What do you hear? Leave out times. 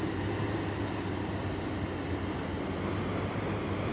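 Ford Ranger Raptor pickup driving along a sandy bush track.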